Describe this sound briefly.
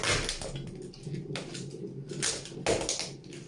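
Plastic toy train cars and track cracking and crunching under stiletto heels, in scattered sharp snaps.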